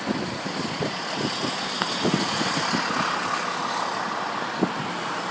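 Car traffic noise heard from inside a moving car: a steady rumble and hiss of engine and tyres, with irregular low thumps throughout.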